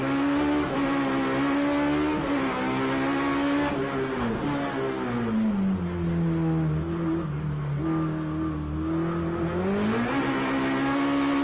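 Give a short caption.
Race car engine heard from inside the cockpit under hard driving, loud throughout. Its revs climb and drop several times.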